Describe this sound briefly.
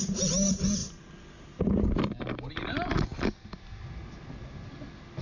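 A man laughs, the camera is handled with knocks and rustling.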